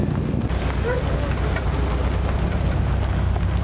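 Car engines running with a low, steady rumble under a noisy hiss, with faint voices in the background.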